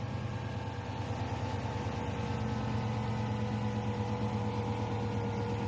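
2006 Chrysler 300 engine idling steadily, with its freshly installed serpentine belt and pulleys turning. The belt is tracking correctly and there is no squeal or other odd noise.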